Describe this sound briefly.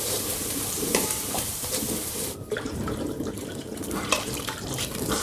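Spice paste with bay and kaffir lime leaves sizzling in hot oil in a wok while it is stirred with a wooden spatula.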